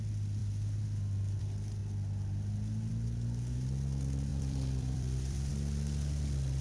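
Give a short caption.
Polaris RZR side-by-side engine revved hard over and over while stuck in a deep mud hole, its tyres spinning in the water, the pitch rising and falling repeatedly.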